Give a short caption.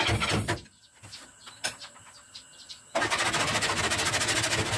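Stud-welder dent puller firing short weld pulses onto a steel body panel.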